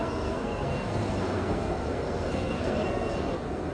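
Steady ambient noise of a large exhibition hall: a constant low rumble and hiss with no distinct events, and faint thin high tones coming and going.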